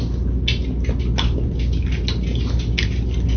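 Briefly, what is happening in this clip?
Close-up chewing of spicy mixed noodles with sea snails and shiitake mushrooms: many small, irregular wet mouth clicks.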